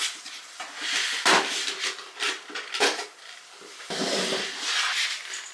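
Rustling and crinkling of a bag and packaging being handled by hand as a white wipe is pulled out, in several irregular bursts, with one sharp click about a second in that is the loudest sound.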